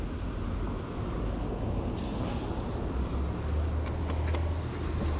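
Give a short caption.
Wind and road noise from a bicycle ridden in the rain.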